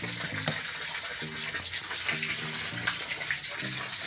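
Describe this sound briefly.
Water splashing and gushing in a tarpaulin fish nursery tank as a hand works in the water.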